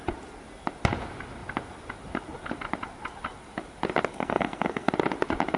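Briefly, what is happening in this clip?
Aerial fireworks shells bursting.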